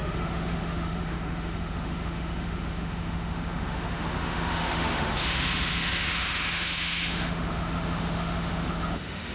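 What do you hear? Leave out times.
M62 diesel locomotive's two-stroke V12 diesel running steadily as it approaches and passes close by with a freight wagon.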